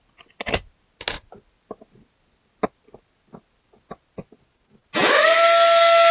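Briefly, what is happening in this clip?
Handheld cordless driver backing out the mounting screws of a wall light switch.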